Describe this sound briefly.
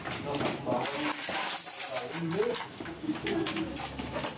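Metal hand tools clinking and clattering as they are rummaged through to find a screwdriver.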